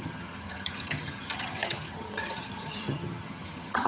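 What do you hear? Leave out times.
Typing on a computer keyboard: irregular runs of key clicks, with a few louder clicks among them, over a faint steady hum.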